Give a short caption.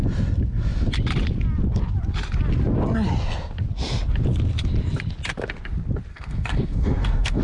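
Wind buffeting the microphone in a steady low rumble, broken by many sharp clicks and knocks of aluminium trekking-pole tips and boots striking rock during a scramble over boulders.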